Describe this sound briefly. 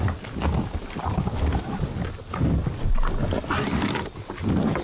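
American bison chewing and crunching range cubes close to the microphone: irregular crunches and wet chewing, with snuffling breaths.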